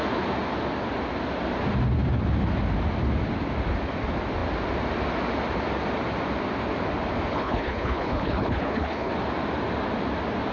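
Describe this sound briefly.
Heavy rain falling steadily in a downpour.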